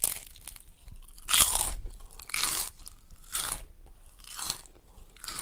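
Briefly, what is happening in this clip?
Close-up chewing and crunching of a person eating rice and fish curry by hand.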